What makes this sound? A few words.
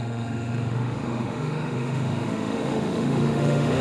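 vehicle engine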